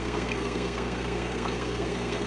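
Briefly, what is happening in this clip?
Aquarium pump motor humming steadily, with faint scattered ticks.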